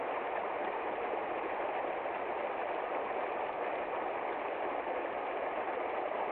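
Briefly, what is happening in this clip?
Shallow stream running over rocks, a steady, even rush of flowing water.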